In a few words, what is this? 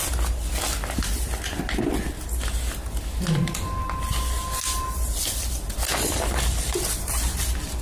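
paper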